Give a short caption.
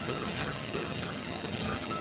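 Electric hand mixer running steadily, its beaters whirring and scraping in a stainless steel bowl as they whip a thick chocolate butter cream, with small squeaks scattered through.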